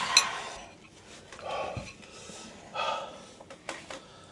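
A person breathing hard in three heavy, breathy gusts, the first the loudest and longest, reacting to the chilli burn of spicy noodles.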